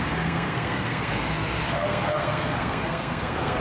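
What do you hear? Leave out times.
Steady street traffic noise on a city avenue.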